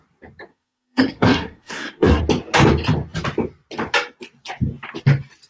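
Irregular knocks, bumps and handling noise close to the microphone, the loudest about one and a half to two and a half seconds in.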